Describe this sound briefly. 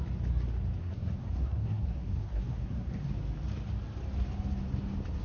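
A car driving slowly past on a cobbled street.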